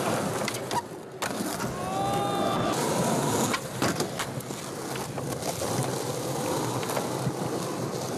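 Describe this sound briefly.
Skateboard wheels rolling over rough, worn concrete in a steady grinding rumble, with sharp clacks of the board several times.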